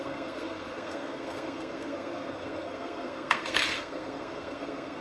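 A fork clinks and scrapes against a ceramic plate while nudging potato wedges: a few sharp clicks and a short clatter about three and a half seconds in. A steady hum runs underneath.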